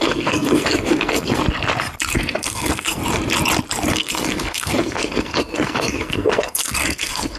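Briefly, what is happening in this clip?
A person eating close to the microphone: continuous chewing with crunches and wet mouth clicks.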